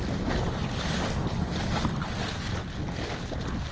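Wind buffeting the microphone in a steady low rumble, over choppy shallow sea water lapping and splashing.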